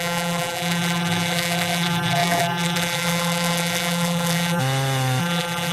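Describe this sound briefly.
Two-stroke chainsaw running at full throttle while cutting through wood, its pitch wavering slightly under load.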